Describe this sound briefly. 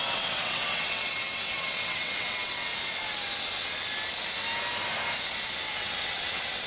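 Gas-powered rotary cut-off saw (rescue saw) running at high speed, its abrasive blade grinding through a car's sheet-metal hood.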